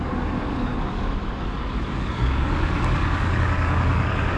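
Steady rush of wind and road noise while riding a fat-tire e-bike, with a deeper low rumble coming in about halfway through.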